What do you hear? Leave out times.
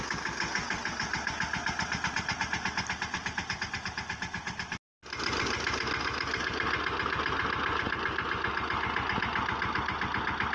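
Mahindra Yuvraj 15 hp mini tractor's single-cylinder diesel engine running with an even, fast pulse as it pulls a trolley fully loaded with sugarcane.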